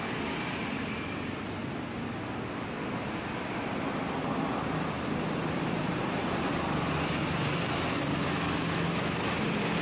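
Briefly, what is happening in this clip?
Road traffic noise.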